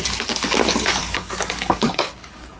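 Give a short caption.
Pickup truck engine running steadily at low revs while towing a log on a strap. The dragged log sets off a string of sharp cracks and crackles from twigs and branches snapping and scraping underneath.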